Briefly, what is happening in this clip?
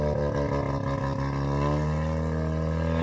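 Mazda RX-7 drift car's engine revved and held at high revs, the pitch swelling up and down.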